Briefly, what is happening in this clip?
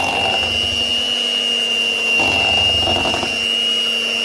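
Cookworks electric hand mixer running steadily with a high whine, its beaters churning thick rice-flour batter in a bowl.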